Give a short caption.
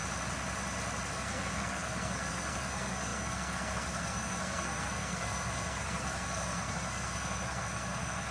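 The engines of a John Deere 6620 combine and an International 666 tractor run steadily while the combine augers corn into a gravity wagon.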